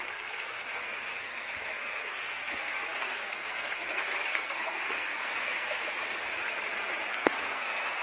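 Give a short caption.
Shallow stream rushing steadily, slowly growing louder, with scattered short splashes and knocks from people wading through the water.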